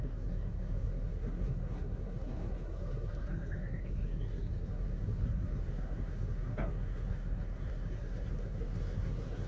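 Steady low hum of the party boat's engine running, with wind on the microphone. A short rising series of ticks comes a few seconds in.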